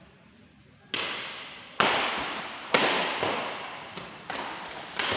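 Badminton rally: rackets smacking the shuttlecock back and forth, a sharp crack roughly every second, starting about a second in, each hit ringing on in the hall's echo.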